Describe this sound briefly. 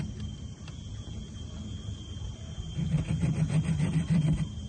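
Fresh coconut flesh grated by hand on a wooden grater board studded with small pins: fast, rhythmic rasping strokes, which break off briefly a few times.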